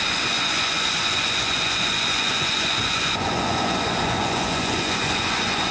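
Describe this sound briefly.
F-35B Lightning II jet engines (Pratt & Whitney F135 turbofans) running on a ship's flight deck: a loud, steady whine of several high tones over a rushing roar.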